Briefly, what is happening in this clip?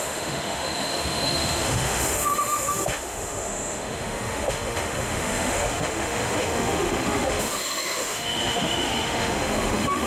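A train running past close by, its wheels squealing on the rails.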